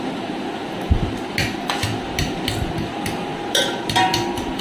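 A ladle tapping and scraping against the bottom of an aluminium dekchi as thick gravy is spread over it: a handful of sharp clinks. The loudest comes near the end and rings briefly like metal.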